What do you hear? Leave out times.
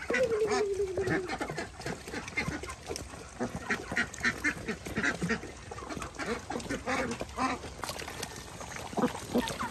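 Farmyard ducks calling.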